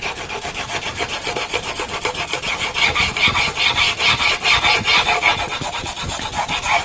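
A hand-forged chisel, held in a Sharp Skate honing guide, is being pushed back and forth on a sharpening stone with its bevel flat, making a quiet, rhythmic scraping of steel on stone that grows a little louder about three seconds in.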